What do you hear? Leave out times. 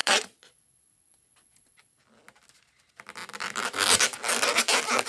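Hands rubbing and squeezing a water-filled rubber balloon, a scratchy rubbing sound in two long stretches, with a few sharp clicks and quieter handling later.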